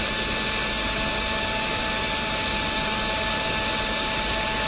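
Small internal cooling fan of DJI FPV Goggles V2 running as the goggles boot up: a steady whir and hiss with a thin high whine.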